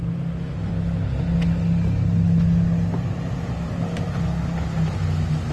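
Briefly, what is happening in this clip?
Jet boat engine running at speed.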